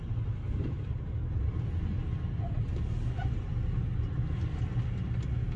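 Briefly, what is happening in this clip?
Cab-interior drive noise of a 1997 Ford F-250 with the 7.5-litre V8 while driving: a steady low rumble from underneath. The driver takes it for a worn front hub bearing or a front differential pinion bearing, unsure which.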